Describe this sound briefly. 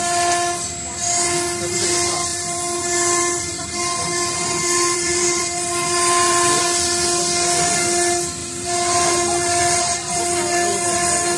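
Stone CNC router spindle running at speed as its cutter engraves marble: a steady high whine over a high hiss of cutting and coolant spray.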